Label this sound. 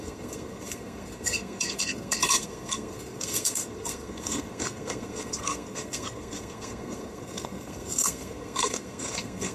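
cutlery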